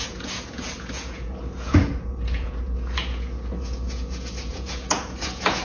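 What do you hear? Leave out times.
A small bristle scrub brush scrubbing a baseboard and tile floor edge in quick back-and-forth strokes, in two long spells with a pause between.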